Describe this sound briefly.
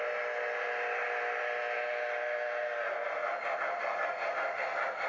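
Proto-Sound 2 sound system of an MTH Premier Virginian Triplex O-gauge model steam locomotive blowing its steam whistle.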